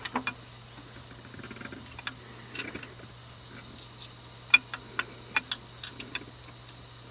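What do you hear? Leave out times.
Scattered metallic clicks and clinks of hand tools, nuts and a steel bracket as the bracket is fitted back on the engine and its two 13 mm nuts are started.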